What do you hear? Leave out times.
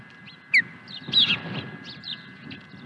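Ospreys calling: runs of short, high, down-slurred chirps, repeated again and again, over a faint steady whine.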